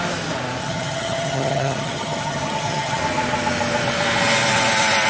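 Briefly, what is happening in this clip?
Sportbike engine running as the bike comes closer.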